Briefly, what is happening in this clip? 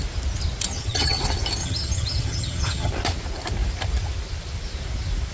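Camping gear being packed into a haversack: metal tent stakes clinking and rattling with a brief metallic ring, a few sharp clicks and knocks.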